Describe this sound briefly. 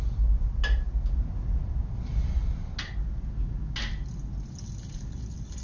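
Low, steady humming drone from a horror short film's soundtrack, the creepy background hum of its build-up, with a few sharp clicks scattered over it.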